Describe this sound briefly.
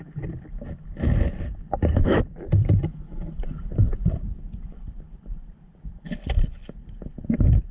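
Lake water sloshing and splashing, with loud irregular bumps and knocks for the first part.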